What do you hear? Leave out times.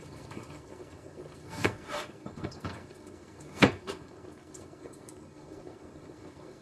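Tap water running into a sink while burdock root is scrubbed with a metal scouring pad, in quick rhythmic strokes.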